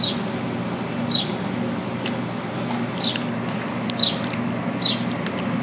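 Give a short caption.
A small bird chirping over and over.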